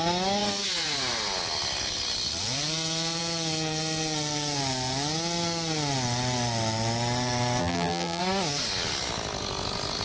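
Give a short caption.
Gasoline chainsaw cutting through dead wood. The engine pitch sags and recovers over and over as the chain bites into the wood, with a few stretches of steadier, higher-revving run between cuts.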